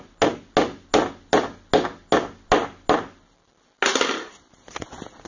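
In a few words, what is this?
knocking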